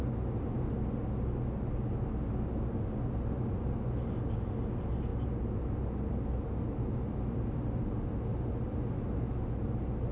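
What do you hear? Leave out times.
Boeing 737-800 flight-deck noise on approach: a steady rumble and rush of airflow and engines, with the landing gear extending.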